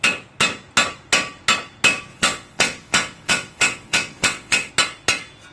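Brass hammer giving light taps on the axle nut threaded onto the end of a 2001 Ford Escape's front CV axle, about three sharp metallic strikes a second. The taps drive the rust-stuck splined shaft back through the wheel hub, and they stop shortly before the end.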